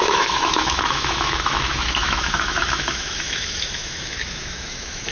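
Orange Fanta poured from cans into glasses and fizzing, a steady hiss of bubbles that slowly dies down.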